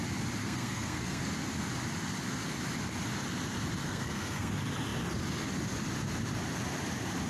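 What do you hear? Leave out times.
Muddy floodwater rushing and churning over a concrete spillway and through a concrete channel.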